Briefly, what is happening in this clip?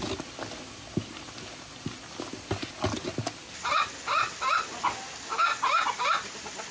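Two sharp knocks.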